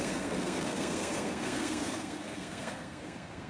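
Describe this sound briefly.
Loaded freight cars (covered hoppers and tank cars) rolling past at close range: a steady rumble with rhythmic clacking of wheels over the rail joints.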